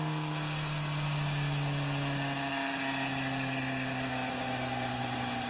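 Kawasaki Z1000J's air-cooled inline-four, freshly overhauled and in the middle of its break-in, running on after the throttle is closed. The revs fall slowly and evenly, settling toward idle.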